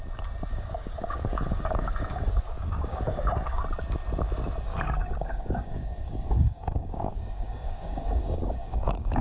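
Underwater sound picked up with the microphone below the sea surface: a steady muffled rush of water with many short clicks throughout.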